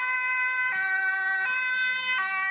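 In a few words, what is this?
ambulance siren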